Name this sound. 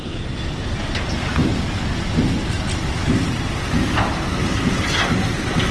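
car horn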